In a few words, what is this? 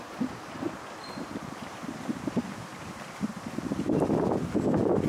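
wind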